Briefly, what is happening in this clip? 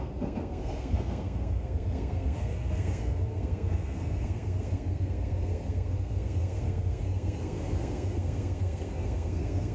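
Keio 9000 series electric commuter train heard from inside the car.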